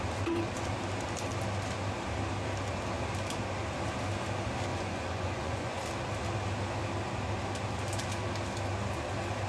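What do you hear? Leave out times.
Kitchen range hood fan running steadily, with a few light clinks of utensils and cookware.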